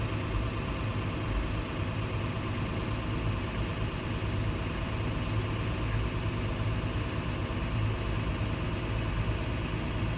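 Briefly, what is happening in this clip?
Autopilot motor drive running steadily at very low speed, about 0.35 km/h, below its catalogue minimum of 0.5 km/h: a constant low hum with a faint, even pulsing.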